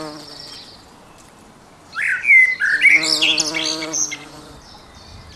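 A black bee's wings buzzing as it hovers at the flowers. The wavering flight hum sounds twice: for about a second at the start, then again for about two seconds from the middle. Songbirds chirp loudly over the second buzz.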